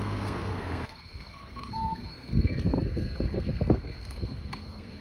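Steady traffic rumble that cuts off abruptly about a second in. Crickets then chirp with a thin, steady high trill in a quieter setting. Near the middle comes a short run of loud, low thuds.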